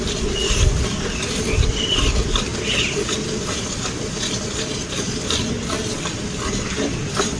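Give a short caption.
Hand-milking of a Haryana desi cow: short jets of milk squirting into a steel pail in a quick, steady rhythm.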